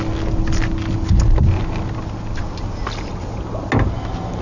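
Bumps and knocks on a fishing boat as a hooked Murray cod is brought to a landing net: two dull thuds about one and a half seconds in, then one sharp knock near the end, the loudest sound. A low steady hum runs under the first half and stops.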